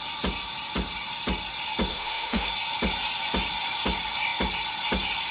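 Breville Barista Express steam wand frothing milk in a stainless pitcher: a steady hiss of steam with the machine pulsing in short regular knocks about twice a second.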